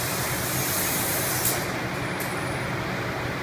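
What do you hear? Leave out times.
Spray gun hissing as paint colour is applied, over a steady low machine drone.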